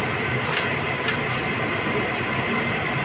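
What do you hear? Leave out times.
A steady low rumbling background noise, like distant machinery, runs throughout, with a few faint crisp clicks from crunching puffed snack sticks.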